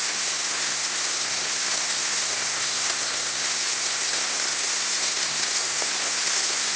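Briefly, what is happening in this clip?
A steady, even hiss, strongest in the high treble, with no changes and nothing else standing out.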